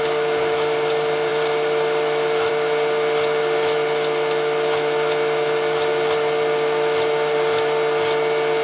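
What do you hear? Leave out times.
Industrial sewing machine's electric motor humming steadily.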